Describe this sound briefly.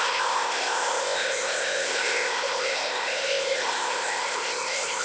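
Several 1/8-scale nitro off-road buggies racing together, their small two-stroke glow engines buzzing at high pitch and overlapping. Each engine's pitch keeps wavering up and down as the throttle opens and closes through the corners and jumps.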